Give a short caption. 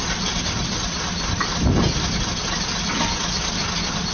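Small Ruston Hornsby diesel shunter's engine idling steadily.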